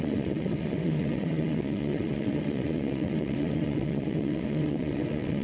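Steady mechanical drone of a ship's engines and machinery, with a low hum over a constant rushing noise.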